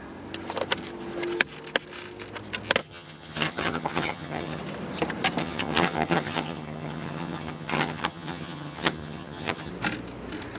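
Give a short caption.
Irregular clicks, knocks and rustles as a Traxxas X-Maxx RC truck is handled: its 4S LiPo battery packs are lifted out and its plastic body shell is set down onto the chassis. A low steady hum runs underneath.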